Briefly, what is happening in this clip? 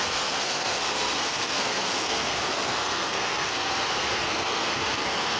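Heavy rain pouring down onto a wet street, a steady loud hiss of rainfall.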